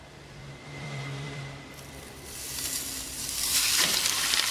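A sous-vide ribeye steak, laid into a hot oiled stainless-steel frying pan on a gas grill for searing, sizzling. The sizzle swells about two and a half seconds in and is loud and steady a second later; before that there is only a faint low hum.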